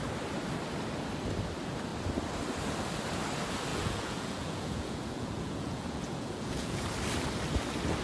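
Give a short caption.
Ocean surf washing up the sand around beach boulders, with wind rumbling on the microphone.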